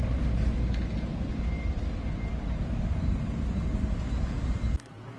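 Outdoor city ambience: a steady, loud low rumble of the kind road traffic makes, which cuts off suddenly about five seconds in.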